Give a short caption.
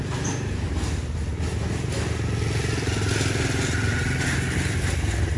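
D19E diesel locomotive sounding its air horn, several tones together.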